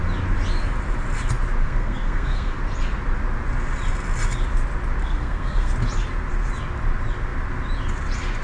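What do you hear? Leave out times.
Small hand gouge paring a basswood block in short cuts.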